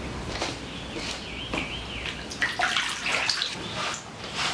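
Water splashing and sloshing in a plastic baby bath tub, in a string of short splashes.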